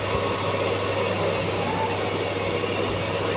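Cooktop heating a steel pot of hibiscus tea: a steady low hum over an even hiss.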